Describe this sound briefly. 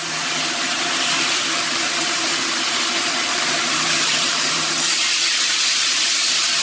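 Shielded metal arc (stick) welding: the electrode's arc crackling and hissing steadily, easing off briefly a few times, over a steady low hum.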